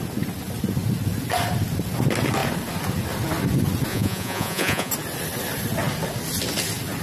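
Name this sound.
toys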